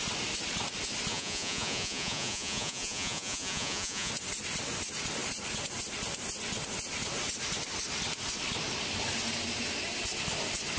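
DP-AW-1600EE automatic wire mesh welding machine running in production, its electrodes spot-welding cross wires onto the line wires. The sound is a steady, dense mechanical clatter of rapid clicks over a constant hiss.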